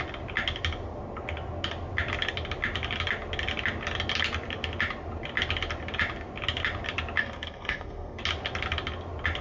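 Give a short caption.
Typing on a Keychron Q1 aluminium mechanical keyboard with lubed and filmed Gateron Cap V2 Yellow linear switches, GMK keycaps, and plate and case foam.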